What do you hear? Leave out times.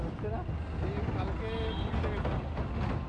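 Conversational speech from a few people, heard over a steady low rumble from road traffic or wind on the microphone.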